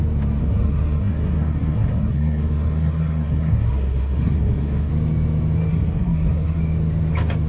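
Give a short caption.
Tractor engine running steadily while pulling a speed disc through dry corn stalks.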